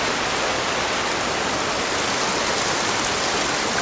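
Small mountain creek rushing and tumbling over rocks: a steady, even wash of water.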